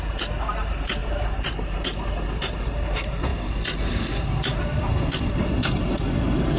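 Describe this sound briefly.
Battery spot welder firing again and again as its handheld probes weld metal strip onto 18650 lithium-ion cells.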